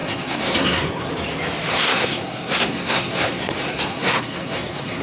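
Puffer jacket fabric rustling and rubbing against the phone's microphone as it is handled, in a few uneven swishes, with one sharp click about three and a half seconds in.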